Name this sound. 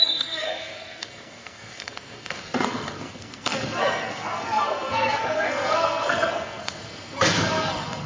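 buzzer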